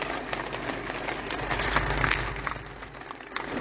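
Rain and hail hitting the roof and windshield of a car, heard from inside the cabin as a dense patter of small ticks over a hiss. A low rumble joins in about two seconds in.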